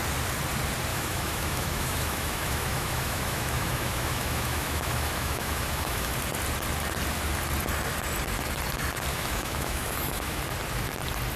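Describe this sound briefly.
Rain falling steadily on garden foliage, a soft even hiss.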